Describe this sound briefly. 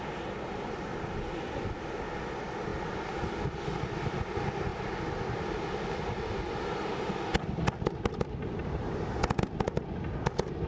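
Tube fireworks (tsutsu hanabi) spouting sparks.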